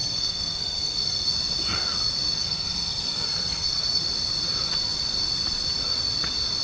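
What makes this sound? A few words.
insects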